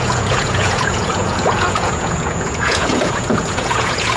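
Ducks splashing and dabbling in a shallow plastic kiddie pool of water: scattered small splashes and ticks, with a couple of louder splashes about three to three and a half seconds in.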